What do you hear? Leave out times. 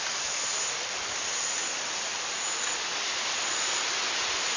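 Chicken legs sizzling on a charcoal grill, a steady hiss, with a couple of light metallic clicks.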